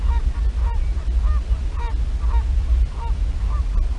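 A goose honking over and over, about two short calls a second, with wind rumbling on the microphone.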